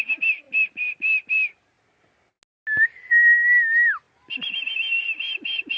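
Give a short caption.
A person whistling.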